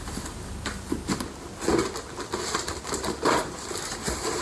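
Scissors slitting and scraping at packing tape on a cardboard box: faint scratches and small taps, with one sharper click about three and a half seconds in.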